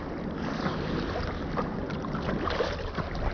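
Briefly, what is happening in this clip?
Choppy sea water sloshing and splashing right at the microphone, with many small splashes as a gill net is paid out into the water, and wind on the microphone.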